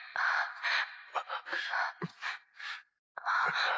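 Breathy sighs and gasps from a couple embracing, in short breaths about every half second, with a brief pause near three seconds.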